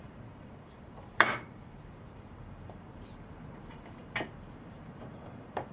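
Three hammer taps on a wooden block held against a glued mortise-and-tenon joint, knocking at it to free the tenon. The first, about one and a half seconds in, is the loudest, and two weaker taps follow about three and four and a half seconds later, over a faint low hum.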